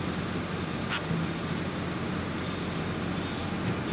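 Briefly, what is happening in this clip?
Nestling songbirds giving short, sharp begging calls now and then as they gape for food from a parent, over a steady, even chirping of insects.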